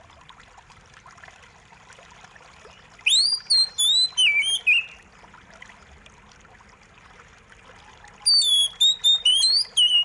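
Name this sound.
magpie-robin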